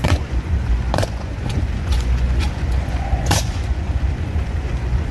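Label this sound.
marching boots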